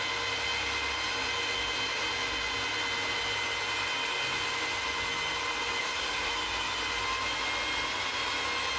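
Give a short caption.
Corded electric drill with a paddle mixer stirring thinned emulsion paint in a bucket, its motor whining steadily.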